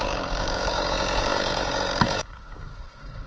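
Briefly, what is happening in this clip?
Gas chainsaw running at full throttle cutting through a tree trunk.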